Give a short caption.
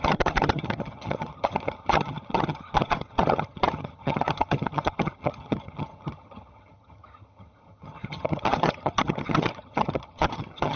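Rapid, dense footfalls and scrapes of a running Akita's paws on dirt and leaf litter, picked up close by a camera carried on the dog.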